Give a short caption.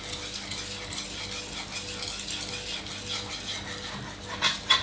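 Kitchen knife blade being stroked back and forth over a wet water stone during rough grinding: a steady rasping scrape with each pass. A few sharp clicks of the blade against the stone or its holder stand out.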